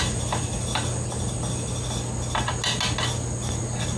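Light metallic clicks of a screwdriver turning a small fill screw out of the fan housing of a 1950 Farmall Cub: a few scattered ticks, then a quick run of clicks between two and a half and three seconds in.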